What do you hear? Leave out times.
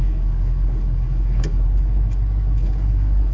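Ford 289 V8 with a two-barrel carburetor at a nice, quiet idle, in gear through the three-speed automatic as the car rolls off slowly, heard from inside the open cabin.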